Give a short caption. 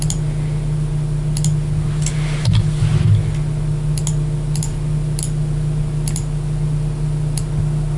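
Irregular clicks from a computer keyboard and mouse, bunched in short runs, over a steady low hum.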